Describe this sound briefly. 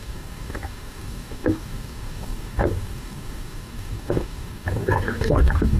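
Water sloshing and gurgling against a handheld 360 camera at the waterline, with a few short sharp knocks.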